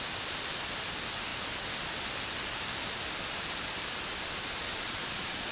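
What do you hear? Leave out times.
Korean launch vehicle's 7-ton-class kerosene–liquid-oxygen third-stage rocket engine firing steadily on a test stand during a long-duration hot-fire test: a loud, even hissing noise with most of its energy in the high end and no change in level.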